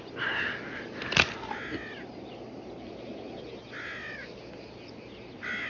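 Crows cawing, about four harsh calls spaced a second or two apart, with a single sharp click about one and a half seconds in.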